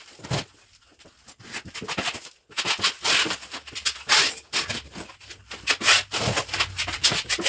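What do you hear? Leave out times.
Metal putty knife scraping across drywall, spreading plaster over taped patches in many short, irregular strokes with brief pauses between.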